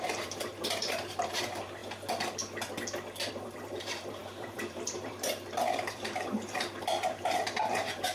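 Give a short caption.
Metal spoon scraping tomato paste out of a tin can and tapping against the rim of a steel pot, making many short clinks and scrapes.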